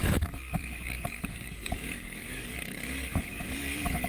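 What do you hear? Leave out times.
KTM 300 two-stroke dirt bike engine revving up and down over and over as it is ridden through a muddy field.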